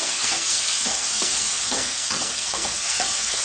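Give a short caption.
Eggplant, onion and tomato sizzling in oil in a stainless-steel kadai, with a steady frying hiss.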